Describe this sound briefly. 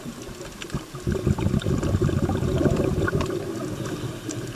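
Scuba regulator exhaust.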